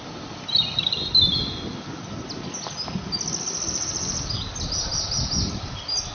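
Small songbird singing: a short high phrase about a second in, then from about two and a half seconds a run of high, rapid trilled phrases, over a low rumble.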